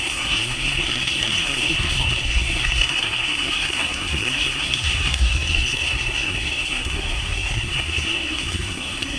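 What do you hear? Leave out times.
Wind buffeting on the microphone of a camera hanging beneath a high-altitude balloon, in uneven low rumbling gusts over a steady high hiss. A faint hum steps up and down in pitch as the camera's spin-control DC motor changes speed.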